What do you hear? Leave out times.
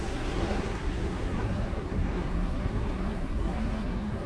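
Low, steady engine drone of a passing oil/chemical tanker, a deep rumble with a steady hum over it.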